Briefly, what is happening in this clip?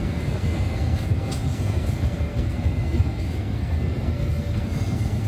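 KAI economy-class passenger coaches rolling past close by: a steady low rumble of steel wheels on the rails, with sharp clacks now and then as the wheels cross rail joints and a faint high wheel squeal.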